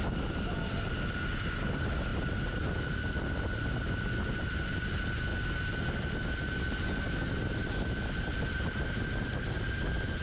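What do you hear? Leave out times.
Electric skateboard's dual hub or belt motors whining under hard throttle on a hill climb, over a low rush of wind and wheel noise.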